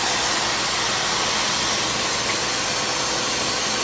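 Air-cushion bubble wrap machine running, blowing air into a continuous sheet of bubble film as it feeds off the roll: a steady hiss of blown air with a faint steady hum.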